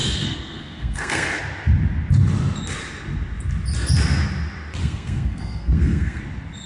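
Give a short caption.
Squash rally.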